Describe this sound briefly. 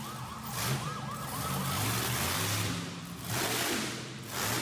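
Monster truck engine revving in bursts.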